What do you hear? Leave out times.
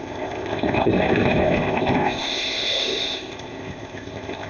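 Scuba diver breathing through a regulator underwater: a short hiss on each inhale.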